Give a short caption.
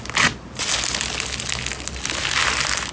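Slime being played with by hand. First come sharp wet clicks and pops as fingertips poke into a glossy slime. After a short pause there is a long stretch of crinkling and crackling as a fluffy slime is stretched and a foam-bead slime is squeezed.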